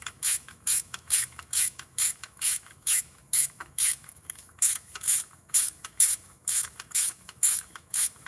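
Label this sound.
ratchet wrench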